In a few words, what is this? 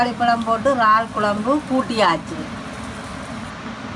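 speech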